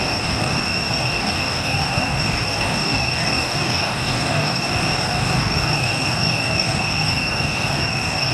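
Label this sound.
ambience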